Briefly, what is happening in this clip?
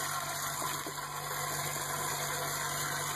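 Bait-tank agitator pump running steadily: a constant motor hum under an even hiss of water being churned in the tank.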